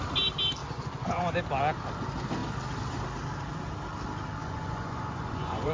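Small engine of a motorised two-wheeler running steadily as it is ridden, a low continuous rumble with road noise.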